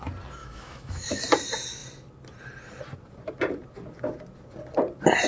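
The rubber door seal of a Whirlpool front-loading washer being pressed and worked into place by hand: scattered rubbing, soft knocks and clicks, with two longer breaths through the nose, about half a second in and again near the end.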